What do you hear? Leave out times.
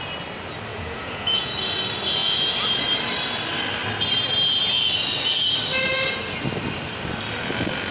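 Street traffic with vehicle horns honking again and again, high-pitched short toots and some longer held honks, over a steady background of passing traffic.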